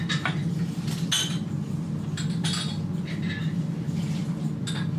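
Utensils and dishware clinking several times while a dish is plated, the sharpest clink about a second in, over a steady low kitchen hum.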